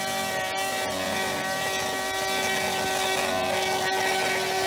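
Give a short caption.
Motorcycle engine held flat out against its rev limiter, a loud, steady high note that holds one pitch, while the rear tyre spins in a smoking burnout.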